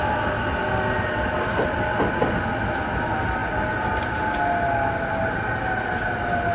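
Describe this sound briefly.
Interior running sound of an E233 series 5000 electric train: a steady rumble of wheels on rail under several whining inverter and traction-motor tones that slowly fall in pitch as the train slows, with a few sharp clicks.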